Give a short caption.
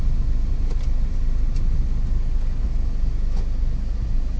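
Toyota Fortuner driving slowly, heard from inside the cabin: a steady low engine and road rumble with a few faint clicks. The engine runs evenly with no knocking, its starting, knocking and smoking fault repaired.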